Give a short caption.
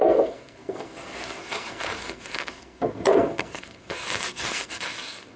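Dusting a wooden shelf: a cloth rubbing over the wood.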